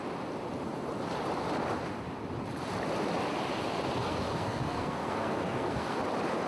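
Ocean surf and wind: a steady rush of noise that swells briefly about one and a half seconds in.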